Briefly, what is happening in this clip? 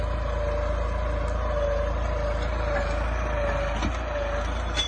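New Holland 3230 tractor's three-cylinder diesel engine running steadily under load as it pulls a reversible mouldboard plough through the soil, a deep even rumble.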